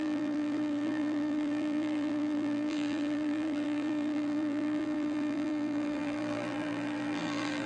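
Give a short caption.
A 175-ton Accurpress CNC hydraulic press brake running with a steady, pitched hum while its CNC back gauge calibrates.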